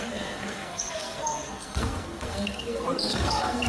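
Futsal ball thudding on a hardwood sports-hall court, one sharp thud about halfway through and more near the end, with short high shoe squeaks and players' voices echoing in the hall.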